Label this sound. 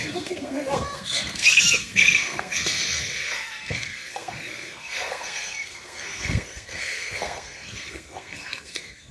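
voices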